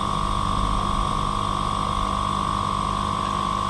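Steady electrical hum with a constant whining tone over a low rumble, unchanging throughout.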